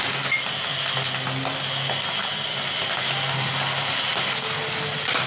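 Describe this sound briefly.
Chopped vegetables and sauces sizzling in a nonstick frying pan, with a few sharp spatula clicks.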